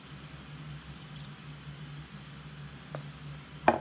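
A steady low hum, then a sharp knock near the end as a glass Pyrex measuring cup is set down on the counter after pouring.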